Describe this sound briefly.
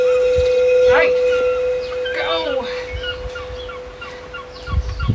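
Birds calling outdoors.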